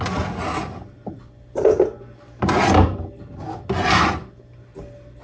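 About five short, rough scraping strokes against a cutting board, one after another with brief pauses between.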